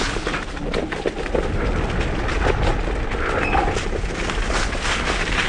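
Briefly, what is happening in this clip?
Electric scooter riding over a leaf-strewn dirt trail: heavy wind rumble on the microphone mixed with tyre noise on the rough ground.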